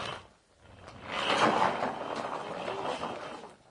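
Hard plastic wheels of a trolley suitcase rolling over a rough road surface, a steady grinding rattle that swells about a second in and fades near the end.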